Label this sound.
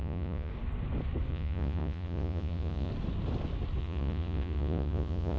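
wind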